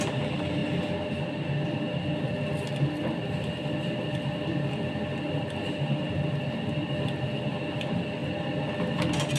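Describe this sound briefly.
Steady low background hum.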